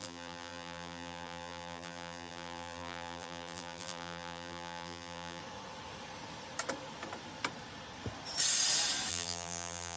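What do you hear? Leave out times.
YMJ vacuum laminating machine running with a steady mechanical noise.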